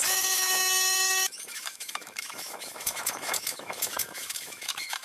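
A power drill runs at a steady high speed for about two seconds and cuts off abruptly, followed by light clicks and knocks of wood and tools being handled.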